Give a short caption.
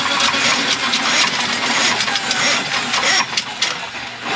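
Electric drain-cleaning machine running loudly, its cable rattling in a grease-clogged kitchen drain line.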